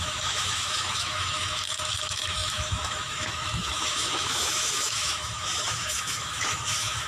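Dry maize plants rustling and crackling as ears of corn are snapped off by hand, with a cluster of sharp snaps about two seconds in, over a steady low rumble.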